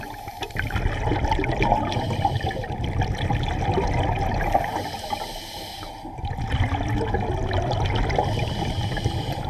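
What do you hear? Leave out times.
A scuba diver breathing through a regulator, heard underwater.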